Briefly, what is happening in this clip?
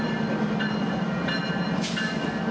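Union Pacific double-stack container train rolling past with a steady rumble and clatter of wheels on rail.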